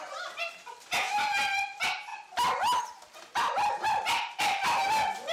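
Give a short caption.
Several dogs barking and yipping at once, a loud, almost unbroken run of overlapping high barks.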